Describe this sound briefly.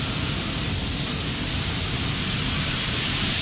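Gravity-feed paint spray gun spraying paint, a steady hiss of compressed air.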